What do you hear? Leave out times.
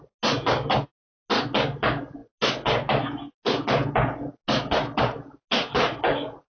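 Clogging footwork: shoes striking a bare concrete floor in a quick, steady run of sharp taps grouped in twos and threes, the double-toe step danced over and over.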